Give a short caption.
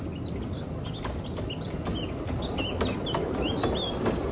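A 15-inch-gauge steam locomotive hauling open passenger carriages approaches and runs past, its low rumble growing steadily louder.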